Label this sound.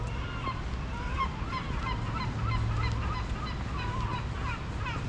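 birds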